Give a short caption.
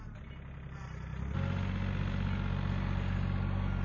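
TYM compact tractor's diesel engine running while its front loader lifts on a chain.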